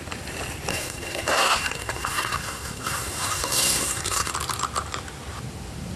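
A short ripping sound about a second in, then a stretch of rustling and small pattering clicks as loose gold sequins are shaken out of a flower-shaped bag onto slime.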